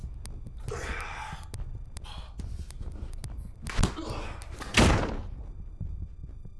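Sledgehammer blow and a body falling to the floor: a sharp thud about three and a half seconds in, then a heavier, longer thud a second later, over a low steady rumble.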